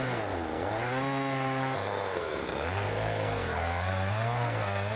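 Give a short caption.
Two-stroke gas chainsaw cutting a fallen black walnut log. Its engine pitch rises and falls as the throttle is worked through a series of cuts.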